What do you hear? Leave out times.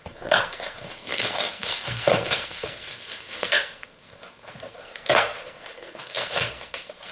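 A box of sports trading cards being opened and its foil card packs handled: quiet crinkling, rustling and tearing of wrappers and cardboard in irregular bursts.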